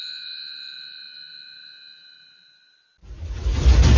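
Chime-like ding from a logo sting, several bright tones ringing and fading away over about two seconds. About three seconds in, a whoosh with a deep low rumble swells in.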